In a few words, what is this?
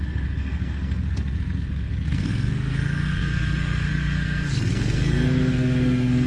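lawn mower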